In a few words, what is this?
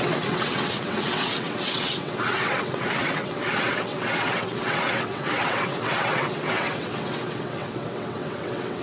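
car wash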